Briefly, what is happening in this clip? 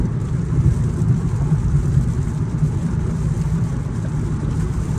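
Steady road and engine noise heard inside a moving car's cabin at highway speed, with heavy rain hitting the windscreen and body.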